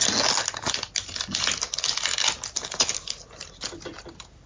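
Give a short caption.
Foil Pokémon booster pack wrapper crinkling and tearing as it is torn open and handled by hand.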